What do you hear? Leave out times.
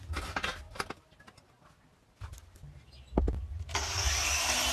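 Angle grinder with a thin cut-off disc cutting through a steel pipe, its high whine falling steadily as the disc slows. A few knocks follow as the pipe is handled.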